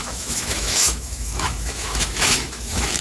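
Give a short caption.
Paper towel crinkling and rubbing as a gloved hand wipes rust-remover soak off a forged pick head, faint.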